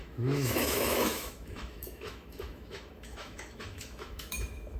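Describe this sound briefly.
Stir-fried ganjjamppong noodles being eaten.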